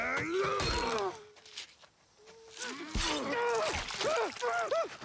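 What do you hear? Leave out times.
Men groaning and grunting in pain in two stretches, with a few heavy thuds of blows landing during a close-quarters axe fight.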